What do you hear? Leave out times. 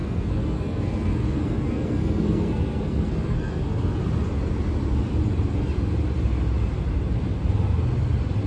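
Double-stack intermodal freight train rolling past, a steady low rumble of steel wheels on rail.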